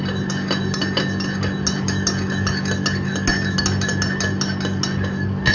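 A metal spoon stirring lemonade in a ceramic mug, clinking rapidly and irregularly against the sides as lemon and sugar are mixed in. The clinking stops shortly before the end.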